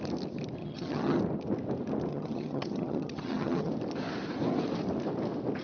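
Spray paint set alight on a canvas: flames whoosh across the wet paint in several swells, with the hiss of an aerosol can and a few sharp clicks.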